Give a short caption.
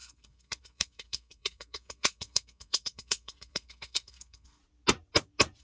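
Wet clay being patted and slapped between the hands over a pottery wheel.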